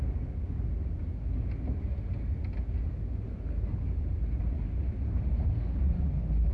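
Steady deep rumble with a hiss of background noise in a large airport hall, heard while riding a moving escalator, with a few faint ticks.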